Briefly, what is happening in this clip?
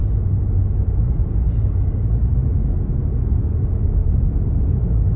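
Steady low rumble of a moving road vehicle, even throughout with no distinct events.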